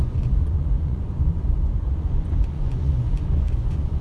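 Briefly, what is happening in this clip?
Steady low rumble of a car driving, heard from inside the cabin: engine and tyres on a wet road.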